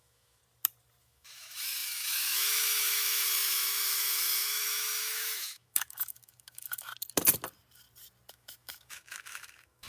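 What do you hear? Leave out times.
Cordless drill boring a pocket hole through a pocket-hole jig into plywood.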